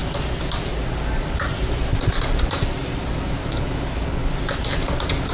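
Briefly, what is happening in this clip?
Computer keyboard typing: faint, irregular keystrokes in short runs with pauses between.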